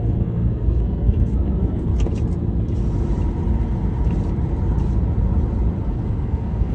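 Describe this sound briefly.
Steady road and engine noise of a car driving.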